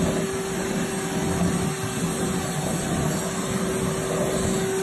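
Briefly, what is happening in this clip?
Electric router running at full speed with its cutter shaving rigid foam as the dome turns past it: a steady, high motor whine over a loud hiss of cutting.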